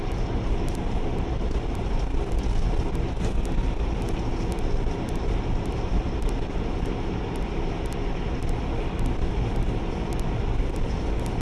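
Car driving at steady speed on a snowy road, heard inside the cabin: an even rumble of engine and tyre noise with no changes in pitch or level.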